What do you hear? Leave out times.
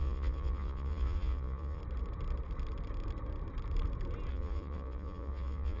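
A dog scooter rolling fast over a dirt trail behind its team, heard through a camera mounted on the handlebars. There is a loud, steady rumble of tyres and vibrating rig.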